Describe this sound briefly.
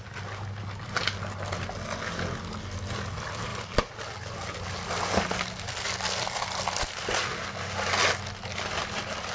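Plastic bags and food packets crinkling and rustling as they are handled close to the microphone.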